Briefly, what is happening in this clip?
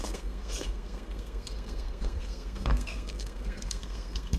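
Close-miked eating: chewing and mouth sounds with fingers mixing soft khichuri on steel plates, giving many short scattered clicks, over a steady low hum.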